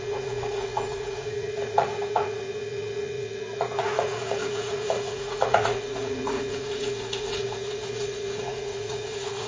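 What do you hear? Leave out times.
Dishes being washed by hand at a kitchen sink: scattered clinks and knocks of crockery and plastic containers, and a sponge scrubbing.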